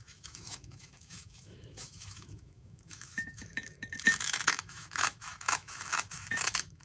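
Kitchen scissors cutting through two stacked sheets of dried nori seaweed: a crisp, papery crackle of many short crunches, thickest from about three to six and a half seconds in.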